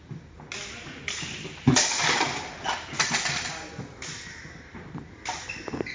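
Steel practice swords and bucklers clashing in a quick sword-and-buckler exchange: a run of about ten sharp metallic hits, a few of them ringing briefly.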